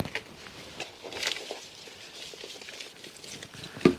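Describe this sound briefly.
Hand trowel digging into loose compost, with scattered scrapes, crackles and rustles as lettuce seedlings are pulled from a plastic tray and set into the bed.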